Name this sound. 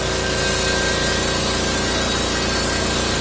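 sawmill engine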